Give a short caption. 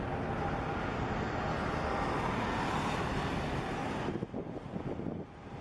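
Steady rushing noise like road traffic going by, over a low wind rumble on the microphone.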